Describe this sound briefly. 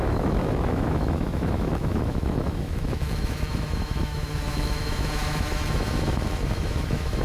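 Rotors of a small unmanned aircraft running steadily close by, a dense rumble with a thin high whine over it, the rotor wash buffeting the microphone.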